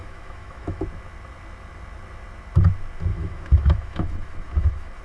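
Irregular dull knocks and clicks from a computer mouse and keyboard being used, a few scattered at first and then a busier run past the middle.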